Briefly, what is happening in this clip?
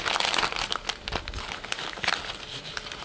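Thin clear plastic packets of fishing bite indicators crinkling and crackling as they are handled and an indicator is drawn out of one.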